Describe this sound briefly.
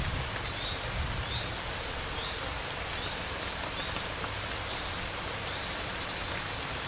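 Steady rain falling.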